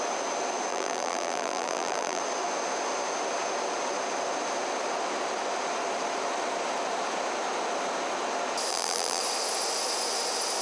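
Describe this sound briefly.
Steady jet engine noise with a thin high whine over a rushing hiss.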